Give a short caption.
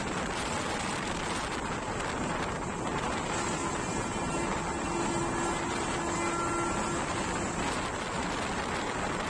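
Train running through a halt without stopping, heard from on board: the steady noise of the moving train with wind rushing over the microphone.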